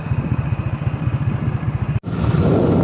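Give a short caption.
Motorcycle engine running steadily on the move, a low even hum with road noise.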